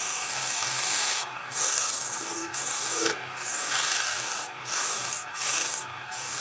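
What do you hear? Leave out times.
Turning tool cutting a spinning wooden blank on a wood lathe, shavings peeling off in a scraping noise that breaks off and resumes many times as the tool is lifted and reapplied, over the lathe's steady hum.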